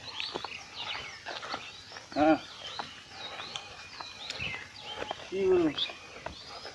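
Small birds chirping and twittering, faint and continuous, over scattered footsteps on grass. Two short voice-like calls stand out, one about two and a half seconds in and one about five and a half seconds in.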